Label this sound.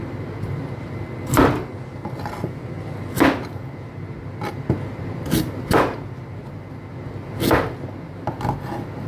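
knife chopping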